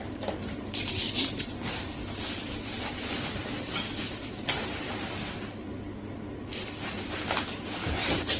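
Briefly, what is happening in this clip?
Dishes and utensils clinking and clattering as they are handled, in irregular short bursts, a few of them ringing briefly.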